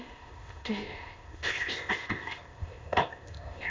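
A woman's voice says a short word, followed by a stretch of rustling and clatter and a few sharp knocks, as objects are handled close to the microphone.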